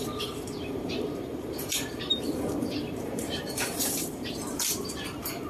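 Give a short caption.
Pruning shears snipping twigs off a golden bamboo bonsai.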